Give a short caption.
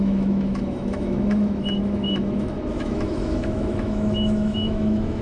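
Cat 930M wheel loader's diesel engine running under load while it pushes snow with a Metal Pless pusher, its pitch wavering.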